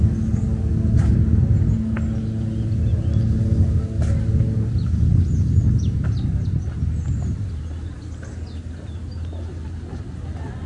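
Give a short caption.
Outdoor street ambience: a low, uneven rumble of road traffic.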